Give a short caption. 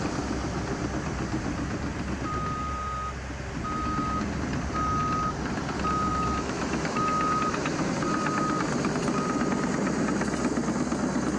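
Cat D3 crawler dozer's diesel engine working under load as it pushes and backs up.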